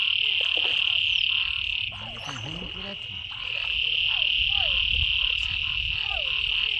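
A dense, steady, high-pitched chorus of frogs in a rain-flooded field, breaking off for about a second and a half near the middle, with shorter falling calls beneath it. Low sloshing of muddy water as a man wades and pulls up vines.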